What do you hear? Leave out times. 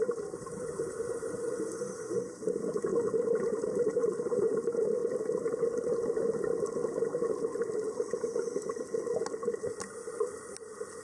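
Scuba diver breathing through a regulator, heard underwater.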